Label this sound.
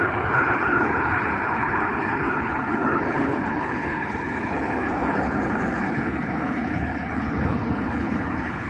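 jet airliner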